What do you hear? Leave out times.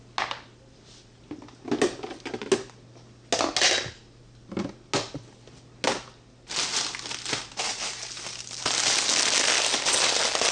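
Plastic wrappers of instant-noodle and snack packets crinkling as they are handled and packed into a plastic storage container.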